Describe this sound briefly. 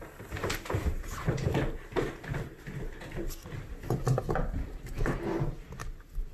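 Fingers handling and rubbing a bead-embroidered piece on stiff Pellon backing, with irregular small scrapes and clicks as needle and thread are worked through it and the thread is drawn out.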